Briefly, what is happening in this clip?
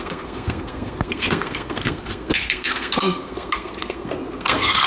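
Hand-held metal ice shaver scraped fast and repeatedly across a block of ice, making a rapid run of raspy strokes. It comes in two long spells, with a quieter stretch of light knocks in between.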